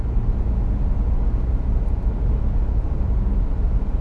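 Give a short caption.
Steady low rumble of a car cruising at motorway speed, heard inside the cabin: road and tyre noise with the drone of the car itself.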